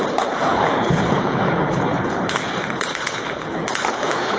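Fireworks and firecrackers going off all around in a dense, continuous crackle, with sharp bangs scattered through it, several close together in the second half, and a deeper rumble in the first couple of seconds.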